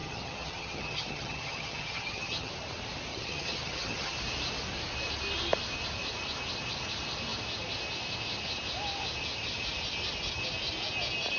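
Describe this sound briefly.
Forest insects calling.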